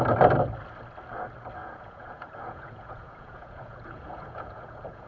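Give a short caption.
Water washing along the hull of a sailing dinghy under way.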